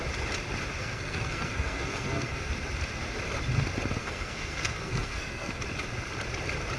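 Steady rush of wind and water from a Prindle 18-2 catamaran sailing fast over choppy water, with wind rumbling on the camera microphone.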